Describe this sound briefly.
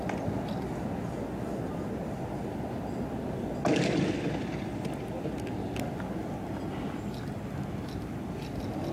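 Steady background noise broken by two loud, sharp bangs.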